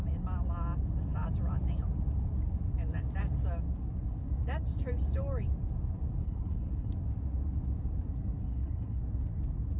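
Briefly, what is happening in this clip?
Steady low road and engine rumble heard inside a moving vehicle's cabin at highway speed, with a voice speaking in short stretches over it.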